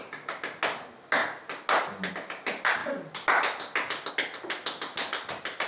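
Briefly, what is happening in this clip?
Hands clapping out a drum rhythm based on a nursery rhyme.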